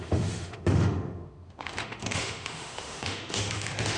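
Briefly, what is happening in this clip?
Clear PVC paint-protection film being peeled off a car's painted hood by hand, the thin plastic crinkling as it comes away and is bunched up, with a few taps and thumps as the hand presses and handles it on the hood.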